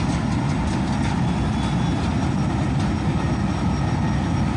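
Combine harvester running steadily as it cuts and threshes standing rice, a continuous low machine rumble.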